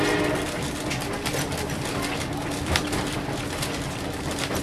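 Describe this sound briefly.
Steady rumble of a passenger train car running on the rails, with scattered wheel clicks and a steady low drone.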